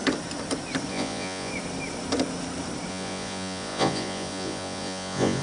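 Scattered metal clicks and taps of hand tools working on a boat's windshield wiper motor and arm mount, with one sharper click about four seconds in, over a low steady hum.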